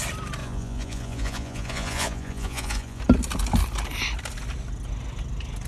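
Steady low rumble inside a car's cabin, with a phone being handled against the seats and console: rubbing and clicks, and a thump about three seconds in.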